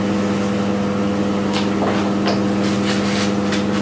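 A steady electrical hum, with a few faint soft clicks and rustles in the middle.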